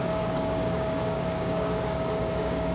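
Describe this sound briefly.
Steady electrical hum of a KTX-Sancheon high-speed electric train at the station: a constant whine over an even rushing noise, holding level throughout.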